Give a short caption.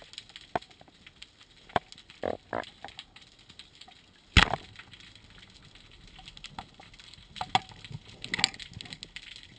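Underwater sound through a GoPro's waterproof housing: scattered clicks and crackles.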